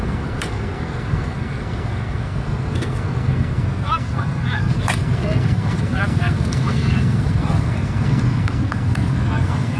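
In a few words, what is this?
wiffle bat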